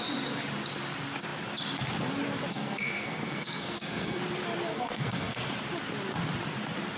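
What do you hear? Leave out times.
Basketball bouncing and thudding on a wooden gym floor during a game, with sneakers squeaking and players calling out.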